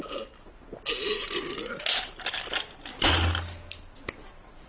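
A man reacts out loud just after gulping a drink: a strained, breathy exclamation, then a loud belch about three seconds in, the loudest sound here, with a few small knocks near the end.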